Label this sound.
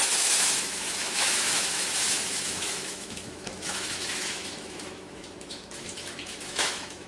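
plastic bag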